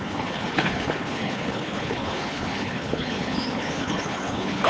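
Outdoor park ambience: a steady low hiss with scattered faint clicks, and a small bird chirping faintly and high-pitched for a second or so before the end. Just before the end the sound cuts abruptly to the louder rushing of a river.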